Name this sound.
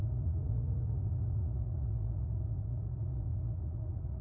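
car engine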